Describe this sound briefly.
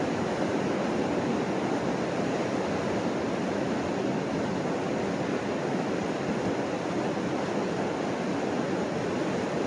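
Broad stretch of the Mississippi River rushing over the rock falls at Chain of Rocks: a steady, even water noise.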